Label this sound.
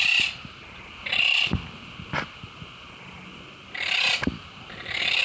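parakeet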